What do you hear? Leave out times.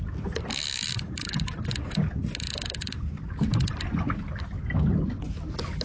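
Avet SX lever-drag conventional reel being cranked by hand: a few short bursts of winding.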